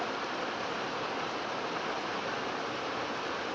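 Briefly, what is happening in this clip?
Steady rushing of flowing creek water.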